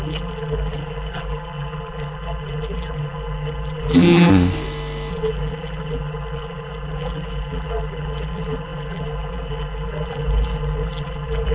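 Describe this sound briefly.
Steady electrical mains hum with a buzzy set of overtones from the sound system.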